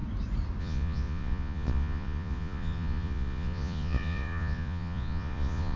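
Stray cat giving one short meow a little past halfway, over a steady low rumble, with a few sharp clicks near the end.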